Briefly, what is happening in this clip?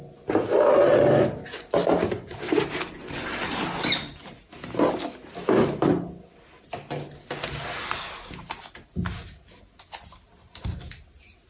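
A tablet's box and packaging being handled while it is unboxed: irregular knocks and thunks, with short stretches of rustling in between.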